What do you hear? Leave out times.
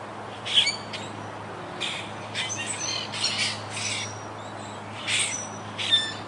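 Monk parakeets calling with short, sharp squawks.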